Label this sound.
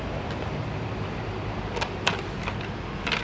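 plastic toys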